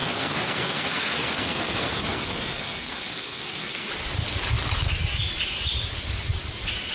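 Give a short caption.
Outdoor ambience dominated by a steady, high-pitched insect drone, with a few faint bird chirps.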